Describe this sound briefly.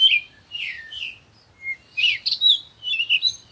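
Small birds chirping and twittering in quick, high bursts with short pauses between them.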